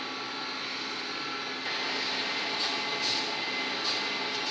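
Metal-turning lathe running, its chuck spinning a valve-seat blank: a steady mechanical hum that gets a little louder about two seconds in, with a few brief higher hisses as the cutter works the part.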